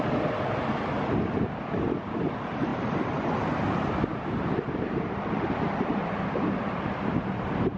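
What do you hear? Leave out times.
Steady city street traffic.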